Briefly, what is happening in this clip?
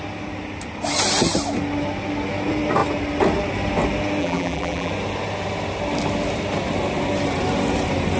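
John Deere 953MH tracked harvester working with its Waratah 622B processing head: the diesel engine and hydraulics run steadily, with several short sharp bursts of noise as the head feeds and cuts the stem.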